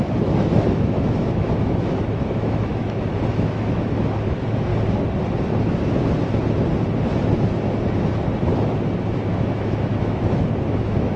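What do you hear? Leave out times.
A vehicle driving on a dirt road: a steady drone of engine and tyre noise over a constant low hum.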